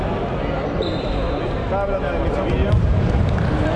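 Voices and chatter echoing in a sports hall, with a basketball bouncing on the wooden court. A thin high tone sounds briefly about a second in.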